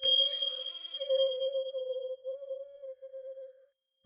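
A single chime struck once, ringing on a steady tone and fading away over about three and a half seconds: a transition sound between segments.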